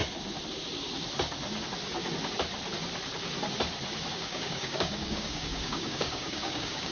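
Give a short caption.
Water pouring from a plastic pipe onto a wooden water wheel and splashing off its turning paddles, a steady rushing hiss.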